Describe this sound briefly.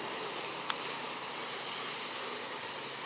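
Forest ambience dominated by a steady, high-pitched insect drone.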